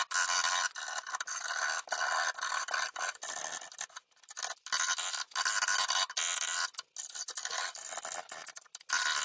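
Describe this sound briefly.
A sharp hand scraper scraping old, flaking underseal off the painted steel of a classic Mini's rear valance, in short, irregular scratchy strokes with brief pauses between them.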